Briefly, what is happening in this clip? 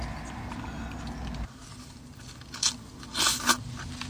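Close-up eating sounds of a person biting and chewing a California burrito: wet chewing with frequent short crunches and clicks, over a low rumble.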